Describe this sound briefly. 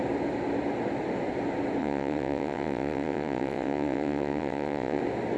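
Steady, even rumbling noise with a constant low hum running under it, unchanging throughout.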